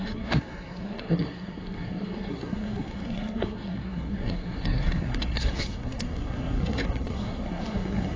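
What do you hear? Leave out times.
Wind rumbling on the microphone and tyres rolling on wet asphalt as a loaded touring bicycle rides along a town street.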